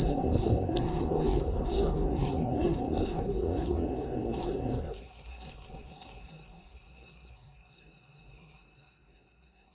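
Insects chirping: a steady high trill pulsing about two to three times a second, over a low background hum that stops about five seconds in. The trill then fades out slowly.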